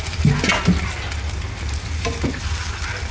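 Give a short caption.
Chicken pieces sizzling in shallow liquid in a nonstick wok while a utensil stirs them.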